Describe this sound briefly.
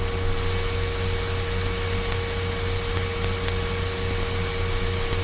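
Steady electrical hum and hiss with a constant mid-pitched tone: the background noise of a webcam recording.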